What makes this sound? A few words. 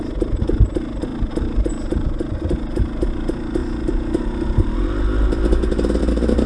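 dirt bike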